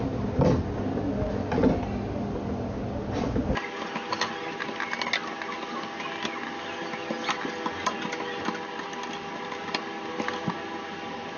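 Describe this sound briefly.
Thin plywood puzzle pieces snapping free of their sheet and clicking and tapping as they are set down on a hard tabletop.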